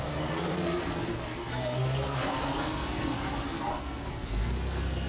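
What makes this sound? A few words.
car engine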